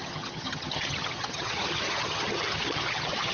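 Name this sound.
waves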